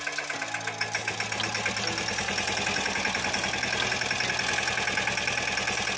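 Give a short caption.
Single-cylinder diesel engine of a Mahindra Yuvraj 215 mini tractor chugging steadily with a rapid firing beat as the tractor pulls a cultivator through the soil.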